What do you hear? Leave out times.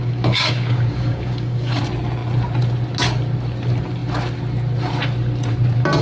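Metal spatula scraping and clanking against a metal wok while chicken adobo is stirred and turned in its sauce.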